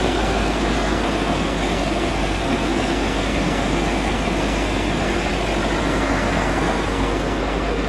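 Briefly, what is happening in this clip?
IMT 577 DV tractor's diesel engine running under load as it drives a SIP Tornado 80 corn picker harvesting standing corn, engine and picker machinery making one steady noise.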